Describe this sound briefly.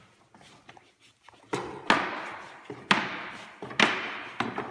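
Wooden spacers and spindles being knocked into place by hand in the rebate of a pine base rail: about seven sharp wooden knocks at uneven intervals, each dying away quickly.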